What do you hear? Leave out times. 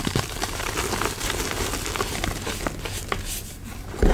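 Reformed gym chalk blocks, tinted gray with charcoal, crushed by hand: dry crunching and crumbling as chunks and powder are squeezed and rubbed between the fingers, with several sharp snaps as pieces break apart.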